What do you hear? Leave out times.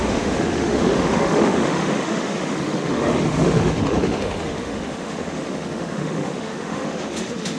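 Wind buffeting the microphone over waves washing against a concrete breakwater.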